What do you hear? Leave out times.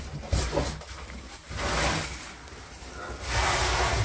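A caver squeezing through a narrow rock passage: irregular scraping and rustling of his body and clothing dragging over the rock, with dull knocks and bumps, and breaths and grunts of effort.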